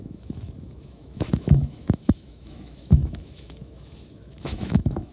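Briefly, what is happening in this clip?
Handling noise: scattered knocks and rubbing as the camera is moved about.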